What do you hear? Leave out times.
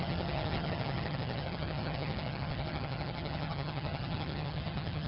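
Veteran car engines running at low speed with a fast, even chugging beat.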